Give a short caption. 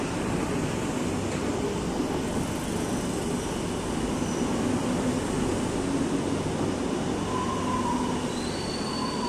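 Madrid Metro series 2000B electric train running along the platform.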